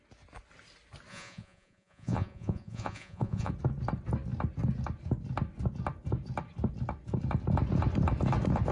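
Ford F-250 Highboy front wheel assembly knocking as the wheel is shaken by hand, with repeated uneven clunks, several a second, starting about two seconds in. The knocking is the sign of play in the front end: the whole spindle moves, not a backed-off spindle nut.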